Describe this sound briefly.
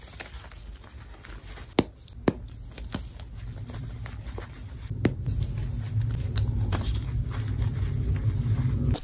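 Dyed gym chalk crushed and crumbled in the hands.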